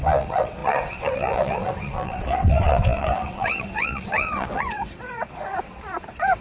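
Several tiny puppies whimpering and squealing, a run of short high-pitched cries that each rise and fall, growing louder and longer about halfway through. A low thump about two and a half seconds in.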